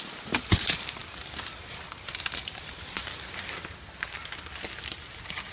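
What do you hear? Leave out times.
Irregular rustling and crackling with scattered sharp snaps, from dry leaves, twigs and brush being stepped on and pushed through.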